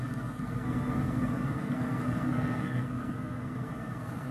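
Steady electric hum of a Traeger pellet grill's convection blower fan running.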